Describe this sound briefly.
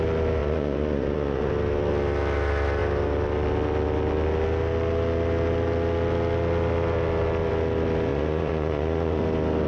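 Paramotor's two-stroke engine and propeller running steadily in flight, its droning note slowly rising and falling as the power changes.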